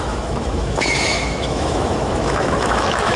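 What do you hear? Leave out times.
Tennis rally.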